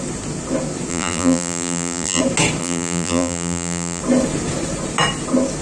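Metal ladle clinking against a steel plate and a ceramic serving bowl as curry is ladled out: a few sharp clinks about two to two and a half seconds in and again near the end, over soft, roughly evenly spaced ticks.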